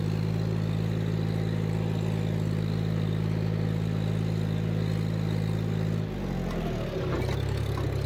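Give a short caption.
Diesel tractor engine running at steady revs.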